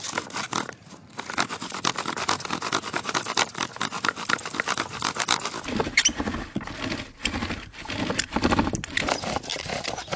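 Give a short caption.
Bow drill spindle squeaking and grinding in its socket in a dry log as the bow is sawed back and forth, a rhythmic friction squeal with each stroke.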